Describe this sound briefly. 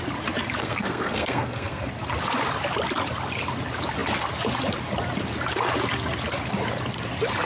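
Water lapping and splashing gently at the waterside in short, irregular slaps, over a low steady hum.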